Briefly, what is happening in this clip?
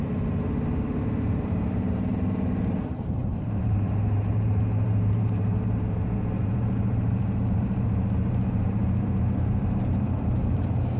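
Ford 7.3 L Powerstroke turbo-diesel V8, fitted with Stage 1 injectors and a mild tune, heard from inside the cab while towing a trailer of about 7,000 pounds.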